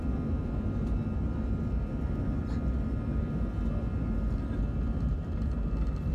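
Airbus A320-family airliner's jet engines at takeoff power, heard from inside the cabin during the takeoff roll: a heavy, steady low rumble with thin steady whining tones above it.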